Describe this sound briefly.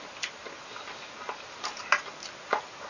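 A metal spoon clinking and scraping in an enamel pot of sliced cucumber salad, with chewing of the crisp cucumber: faint, irregular clicks.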